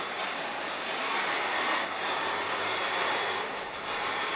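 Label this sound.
rushing noise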